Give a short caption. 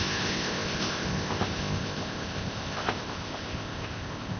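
Class 222 Meridian diesel multiple unit moving away, its underfloor diesel engines a steady low hum that slowly fades, with a few faint clicks.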